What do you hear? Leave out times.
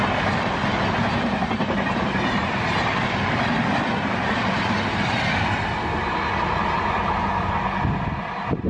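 WAP-7 electric locomotive's horn sounding as it approaches.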